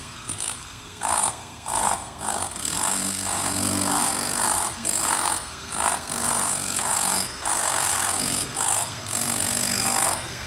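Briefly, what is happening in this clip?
Pneumatic chipping hammer breaking up the old stone of stoop steps, running in repeated short bursts with brief pauses between.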